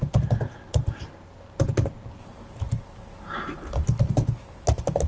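Typing on a computer keyboard as a password is entered: scattered, irregular key clicks, some single and some in quick little runs.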